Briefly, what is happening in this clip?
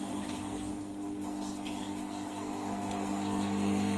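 Arçelik 5083 front-loading washing machine in an intermediate spin: the motor's high whine climbs slightly.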